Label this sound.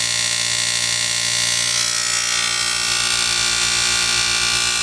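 bench grinder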